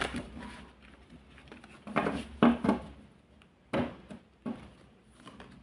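A deck of tarot cards handled by hand: shuffled and cut, with soft rustling and a few sharp card snaps or taps about four and five seconds in.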